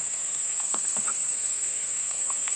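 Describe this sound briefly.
A chorus of insects, a steady high-pitched drone without a break. Scattered faint ticks and rustles sound over it.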